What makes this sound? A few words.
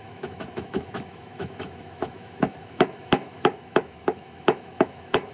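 knife chopping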